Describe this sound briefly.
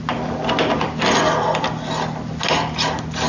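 Steel split nut being handled and threaded by hand onto a machine spindle: light, irregular metallic clicks and scraping.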